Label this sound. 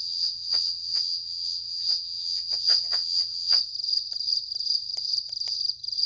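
cricket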